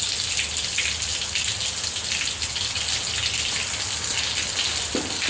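Water spraying and splattering onto concrete from a motor-driven rig mounted in a wooden frame, as a steady hiss over a low hum.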